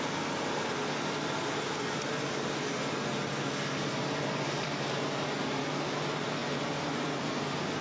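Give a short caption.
PP/PE plastic film washing and recycling line running, with paddles churning shredded film flakes through the floating washing tank: a loud, steady machine noise with a constant low hum.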